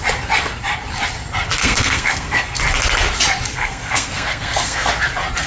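Boston Terriers panting hard in quick, rhythmic breaths, winded after exercise.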